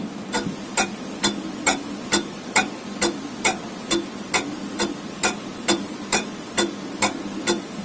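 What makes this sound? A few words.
clock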